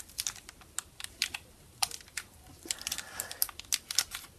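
Thin plastic blind bag crinkling and tearing in a child's hands as it is opened: a faint, irregular run of small crackles and clicks.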